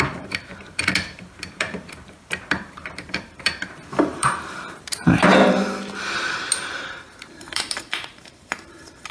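Small metal clicks and taps as a bolt is turned out by hand and the idler pulley bracket is worked free inside a tumble dryer cabinet, with a louder knock and short ring about five and a half seconds in.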